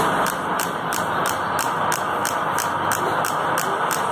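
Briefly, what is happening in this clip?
Metal lathe running, a pulley spinning in its chuck against a ball bearing held in the toolpost, over a steady gear noise from the machine.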